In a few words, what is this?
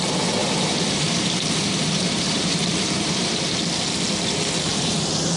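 frying chicken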